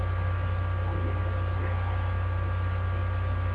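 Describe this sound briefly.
Steady low electrical hum with a few faint, thin higher tones held above it; nothing else stands out.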